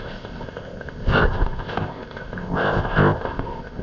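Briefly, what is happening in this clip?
Stand-up paddleboard paddle strokes in calm seawater: the blade dips and pulls through the water in a steady rhythm.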